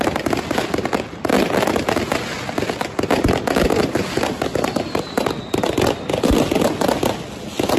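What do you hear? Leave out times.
A continuous barrage of fireworks and firecrackers, a dense rapid crackle of bangs with no break, and a few louder single reports standing out now and then.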